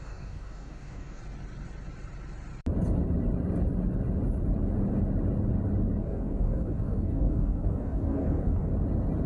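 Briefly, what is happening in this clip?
Road traffic passing along a busy street.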